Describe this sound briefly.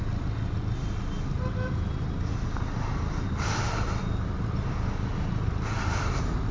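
Benelli TRK 502's parallel-twin engine running under way, with wind and road noise on the microphone.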